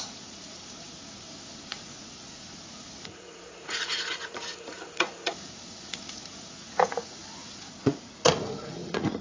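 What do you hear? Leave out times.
Chopped onion sizzling in butter in a frying pan, with a utensil stirring and knocking against the pan.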